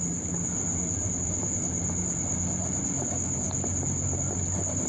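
A steady high-pitched whine, like crickets trilling, over a faint low hum, with a few soft scratches and ticks of a pen writing on notebook paper.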